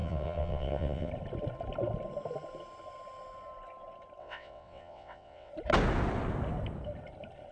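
Underwater sound of scuba divers' exhaled bubbles rushing from their regulators, with one loud burst of bubbles about six seconds in that fades over a second or two. A faint steady hum lies underneath.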